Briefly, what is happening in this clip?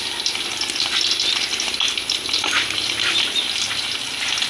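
Salted fish frying in hot oil in a wok, a steady sizzle with repeated scrapes and taps of a spatula turning the fish.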